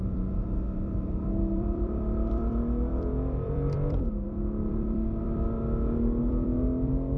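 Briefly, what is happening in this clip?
BMW M2 Competition's 3.0-litre twin-turbo straight-six accelerating hard at full throttle.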